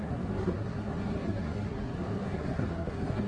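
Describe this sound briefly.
Meitetsu Panorama Car (7000 series electric train) running steadily at speed, heard from inside the car: a continuous hum with steady tones, wheel noise and rail-joint clatter.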